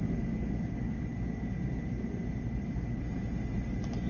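Steady background noise: a low hum with a faint hiss and a thin, constant high whine, with no distinct events.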